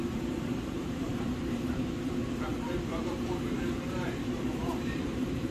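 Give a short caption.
Steady mechanical hum of running kitchen equipment, even in level throughout.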